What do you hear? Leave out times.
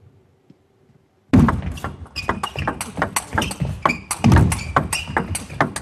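Table tennis rally: the celluloid ball clicking sharply off the rackets and the table in quick, irregular succession.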